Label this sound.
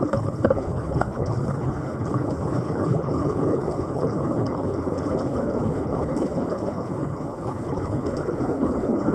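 underwater bubbles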